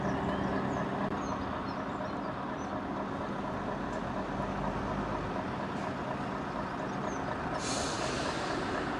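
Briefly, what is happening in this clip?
Heavy tractor unit's diesel engine running at low speed.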